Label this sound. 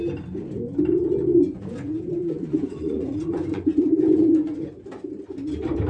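pigeon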